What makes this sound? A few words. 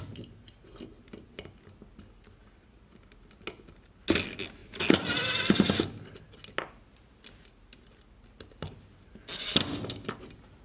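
cordless driver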